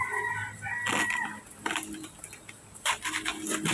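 A faint rooster crowing once for about a second and a half, followed near the end by a quick run of sharp clicks and snaps as the banana trunk is pulled apart by hand.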